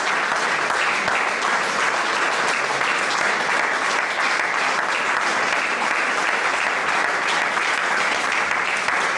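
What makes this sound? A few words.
applause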